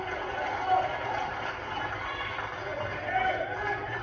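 Indistinct talking from a television broadcast, with no clear words.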